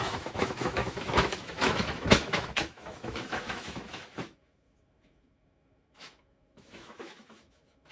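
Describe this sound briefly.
Butcher paper rustling and crinkling as it is handled at a heat press.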